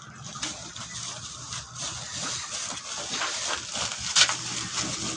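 Woven plastic feed sacks rustling and crinkling, with grain shifting, as the feed is handled by hand. There is a louder crinkle about four and a half seconds in.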